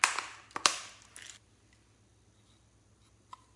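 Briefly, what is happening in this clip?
Hands handling small plastic containers over a plastic mixing bowl while making slime: sharp clicks and taps of lids and cases spread through.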